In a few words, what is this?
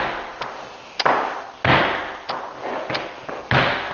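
footsteps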